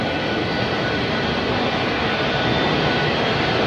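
Jet airliner engines running: a steady rush with faint, steady high-pitched whines.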